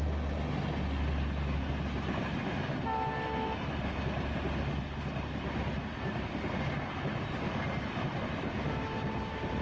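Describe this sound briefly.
Diesel locomotive passing at speed.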